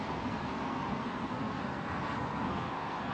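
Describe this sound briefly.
Steady road-traffic noise from passing cars, a continuous rush that swells and eases several times.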